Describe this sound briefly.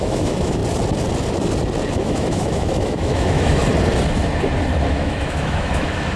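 Passenger train running along the track: wheel and rail noise mixed with rushing air at an open coach window.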